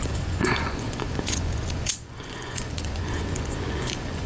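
Small plastic clicks as the folding legs of a Bakugan Spyderfencer trap toy are pressed in and clicked shut: a handful of sharp clicks, the loudest about two seconds in.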